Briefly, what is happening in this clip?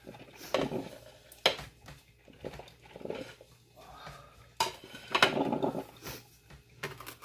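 Kitchen utensils handled against dishes: a spatula and knife clinking and scraping against a glass baking dish and a plate, with several sharp clinks spread out among softer scraping.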